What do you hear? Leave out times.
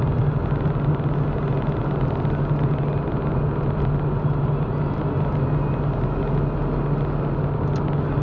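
Steady in-cabin drone of a car cruising at motorway speed, engine and tyre noise with a strong low hum, heard from inside the car.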